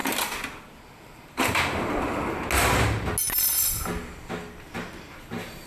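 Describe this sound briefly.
Kitchenware being handled on a counter: a few knocks and clatters.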